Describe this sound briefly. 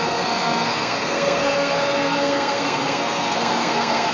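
Model electric train running along the layout's track, with a steady whir of its motor and wheels on the rails.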